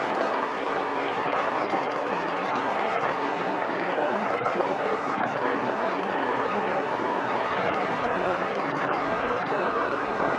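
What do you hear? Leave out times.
Rushing wind and the whine of an FPV Raptor RC plane's electric pusher motor and propeller in flight, heard through the plane's own onboard camera. The steady rush carries a faint motor tone that shifts in pitch now and then as the throttle changes.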